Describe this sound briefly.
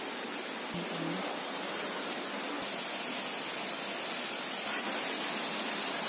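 Steady rushing hiss of water falling from a rock cliff and splashing below.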